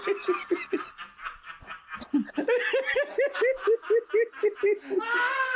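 People laughing at a joke's punchline. From about halfway through, one laugh settles into an even run of short 'ha-ha' pulses, about five a second.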